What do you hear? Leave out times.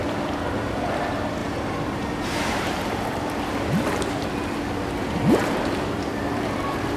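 Water splashing and lapping in a pool as a seal swims and dives, with a few louder splashes, over a steady low hum.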